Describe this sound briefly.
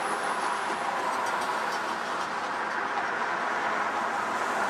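Steady city street traffic noise, with several cars passing close by.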